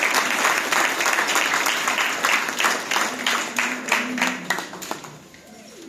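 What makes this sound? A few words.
applause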